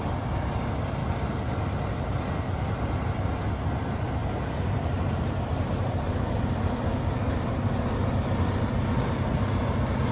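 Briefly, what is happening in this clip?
Western Star semi truck's diesel engine idling with a steady low rumble that grows slightly louder as it is approached.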